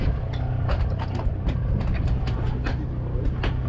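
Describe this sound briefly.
Charter boat's engine running steadily with a low hum, with scattered sharp clicks and knocks on deck over it.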